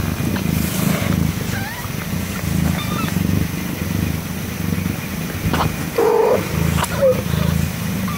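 Mother cat purring, a steady low pulsing, with faint high rising squeaks from week-old kittens now and then. A brief louder sound comes just past halfway.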